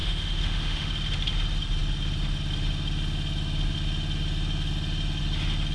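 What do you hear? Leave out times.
Touring motorcycle engine running steadily while riding along the road, heard from the rider's seat as a low drone.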